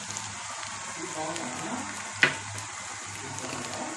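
Brinjal pieces sizzling steadily as they fry in oil in a kadai, with one sharp click about halfway through.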